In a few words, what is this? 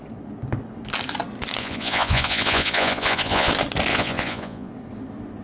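foil wrapper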